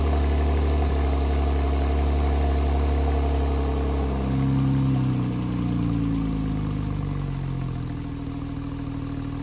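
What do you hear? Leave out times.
2019 Porsche 911 Carrera T's twin-turbo 3.0-litre flat-six idling at the exhaust on a cold start.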